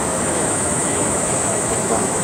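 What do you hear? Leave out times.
Cicadas buzzing in a steady high-pitched drone.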